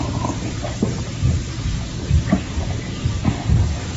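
Soft mouth and swallowing sounds of a man sipping and tasting a light lager from a glass: a few short, quiet gulps at uneven intervals.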